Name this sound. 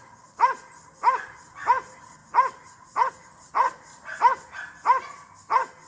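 dog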